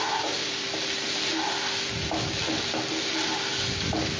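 Wooden spatula stirring and turning cooked rice with curry leaf powder in a non-stick pan on the heat, soft scraping with small clicks of the spatula on the pan, over a faint steady sizzle.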